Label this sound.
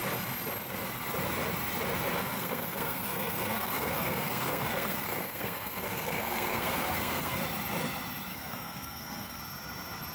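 freight train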